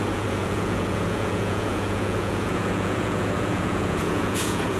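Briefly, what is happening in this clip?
Steady low mechanical hum of kitchen machinery running.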